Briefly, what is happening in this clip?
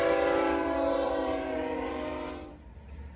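BNSF freight locomotive's air horn sounding a multi-note chord in the grade-crossing pattern: long, long, short, long. Under and after it, the train rumbles past with wheels clicking over the rail joints.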